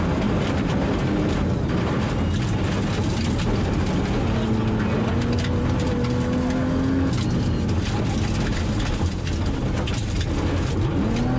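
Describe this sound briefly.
Rally car engine, heard inside the cabin, revving hard through the gears: its pitch climbs and drops back at each upshift, several times, over constant gravel and tyre noise.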